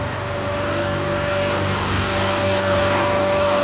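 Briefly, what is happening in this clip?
A Kohler-engined Inferno carpet-cleaning truckmount running steadily.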